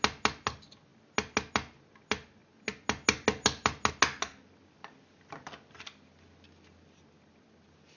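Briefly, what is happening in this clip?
Rubber mallet tapping a steel pin punch to drive the cross pin out of a BRS-99 receiver: quick runs of sharp knocks, several strikes at a time, with the longest run of about eight taps in a row. A few lighter clicks follow later on.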